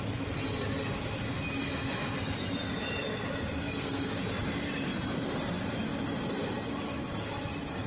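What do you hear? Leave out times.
Florida East Coast Railway intermodal freight train's well cars, loaded with double-stacked containers and trailers, rolling steadily past: a continuous wheel-on-rail rumble with repeated clacking over the rail joints and some thin wheel squeal.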